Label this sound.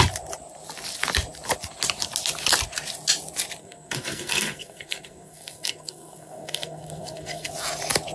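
plastic tray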